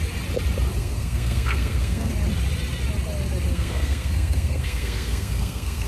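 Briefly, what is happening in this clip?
Outdoor ambience with a steady low rumble, broken by a few short pitched calls.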